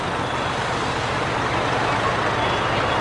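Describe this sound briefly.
Steady background of road vehicles running, with a low hum, a few sharp clicks and a faint gliding tone.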